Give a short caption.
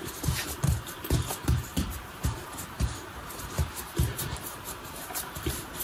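Hands pressing and patting soft stollen dough flat on a floured wooden board: faint, irregular dull thumps with light rubbing.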